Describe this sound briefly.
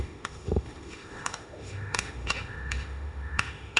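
Plastic spoon scraping fried onions from a glass bowl into a steel mixer-grinder jar.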